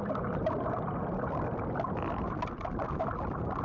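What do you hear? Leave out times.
Underwater sound in a swimming pool, heard through a submerged camera: a steady, muffled churning and gurgling of water from a swimmer's front-crawl strokes and kicks.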